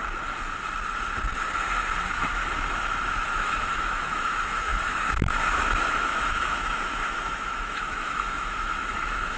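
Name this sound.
river rapid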